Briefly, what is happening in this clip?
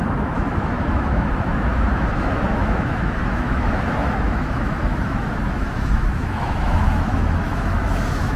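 City street ambience: a steady wash of road traffic noise with low rumble.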